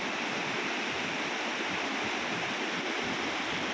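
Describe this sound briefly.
Swollen stream in flood rushing over a submerged footbridge: a steady rush of fast-moving water.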